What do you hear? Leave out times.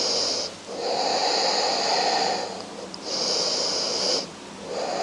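A woman breathing slowly and audibly while holding a yoga twist on the floor.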